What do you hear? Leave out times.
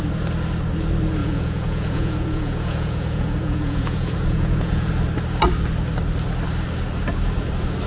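Steady low mechanical drone of the urban surroundings.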